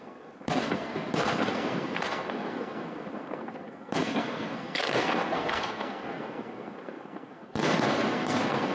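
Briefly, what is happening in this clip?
Aerial firework shells bursting in quick succession, each sharp bang trailing off in a long rumbling echo.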